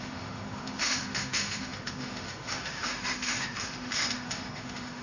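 A trampoline being jumped on: its springs and mat creak and rattle in irregular bursts over a faint steady hum.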